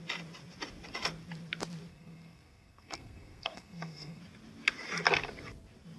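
Crisp crackling and crunching as brittle coloured layers are snapped and crumbled by hand, in several short bursts with the loudest cluster about four and a half seconds in.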